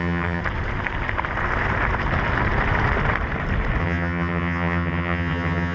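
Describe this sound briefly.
Steady wind rushing over a handlebar-mounted GoPro's microphone on a mountain bike going fast downhill, mixed with the tyres rolling over a loose gravel road; the noise is heaviest at the low end.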